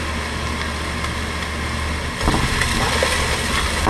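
Carrots, onions and celery sautéing in butter and olive oil in a pot over a steady low hum; from about halfway a plastic spatula stirs the vegetables, with a few sharp knocks against the pot.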